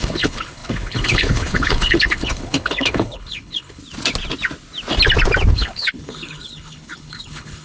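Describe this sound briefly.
A group of young chickens peeping and clucking as they come out of a plastic pet carrier.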